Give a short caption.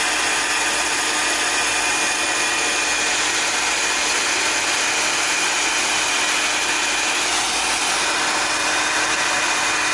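Handheld hair dryer running steadily, blowing air to push wet acrylic paint across a canvas in a Dutch pour. It is a rush of air with a faint constant whine in it.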